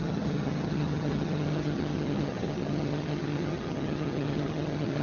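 Inside a Great Western Railway diesel multiple-unit train under way: a steady engine drone and running noise filling the carriage, its pitch stepping down a little about two seconds in.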